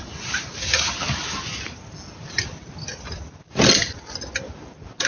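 Fabric rustling as a backpack is slipped off the shoulders, then one thud about four seconds in as the pack is set down on the ground, followed by a few light clicks.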